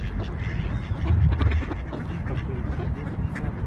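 Mallard ducks on the water quacking and calling in a scattered, overlapping chorus, with a brief low rumble about one and a half seconds in.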